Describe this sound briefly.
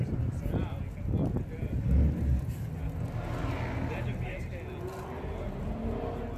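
Car-meet ambience: background voices over a steady low rumble.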